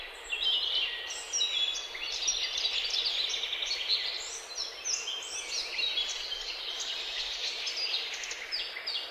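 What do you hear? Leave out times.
Many small birds chirping and singing at once, a dense, unbroken run of short high notes.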